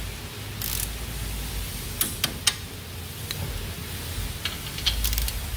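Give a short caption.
Hand tools clinking: scattered sharp metallic clicks from a wrench and socket being fitted, turned and moved between suspension nuts.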